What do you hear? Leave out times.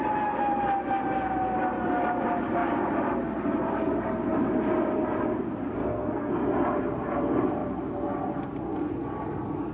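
A pair of F-104 Starfighters' General Electric J79 turbojets passing in formation.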